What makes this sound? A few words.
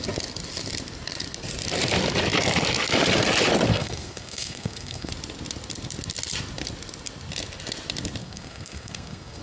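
rustling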